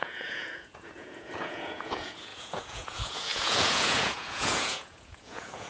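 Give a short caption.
Rustling and swishing of nylon hammock fabric as it is lifted and pulled into position, with light scuffs.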